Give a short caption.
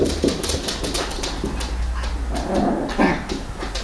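Small puppies play-fighting.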